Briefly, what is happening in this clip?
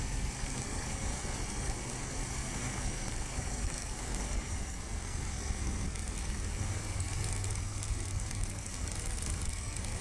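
Motorcycle engine running at road speed, heard from the bike itself with wind rushing over the microphone.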